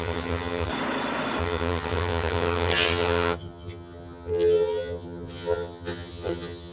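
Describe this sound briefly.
Heavy truck idling with a steady hum while stopped in traffic.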